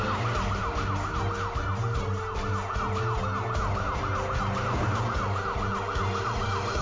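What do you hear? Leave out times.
Police car siren wailing in a fast yelp.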